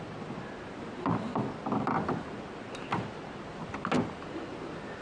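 Several sharp knocks and clicks spread over a few seconds, the loudest about one and a half seconds in, as a tie-down strap is thrown over a kayak on an SUV's roof rack and its buckle and strap strike the hull and rack.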